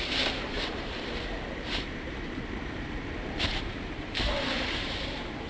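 Steady low outdoor rumble with a few brief soft thumps, the heaviest about four and a half seconds in.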